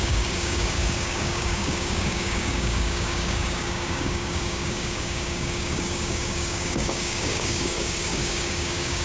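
Steady wash of highway traffic on wet pavement in heavy rain, with a low rumble underneath. A single sharp knock about seven seconds in.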